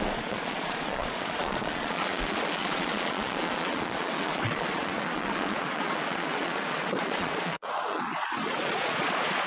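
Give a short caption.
A small mountain stream rushing and splashing over rocks, a steady noisy wash of water.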